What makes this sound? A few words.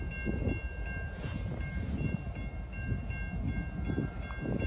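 crossing bell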